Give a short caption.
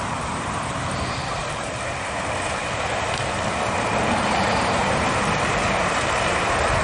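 A Gauge 1 (10 mm scale) model of a Stanier Coronation-class Pacific and its coaches running along garden track. A steady rolling rail noise grows gradually louder as the train comes closer.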